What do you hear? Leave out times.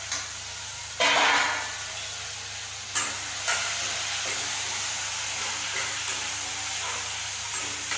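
Potato pieces frying in hot oil in a kadai, sizzling steadily as a spatula stirs them.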